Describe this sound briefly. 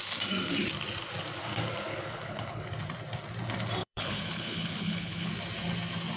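Sizzling and hissing from a whole marinated chicken being charred on metal skewers directly over a gas stove burner flame, as juices drip into the fire.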